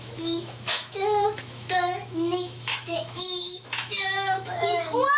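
A young girl singing in a high voice in short sliding phrases, starting about half a second in, over a steady low hum.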